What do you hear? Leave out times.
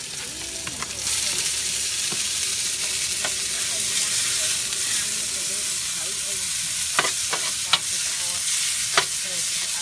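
Meat and bean sprouts sizzling on a wide, shallow steel wok as a metal spatula stir-fries them, scraping and clinking against the pan.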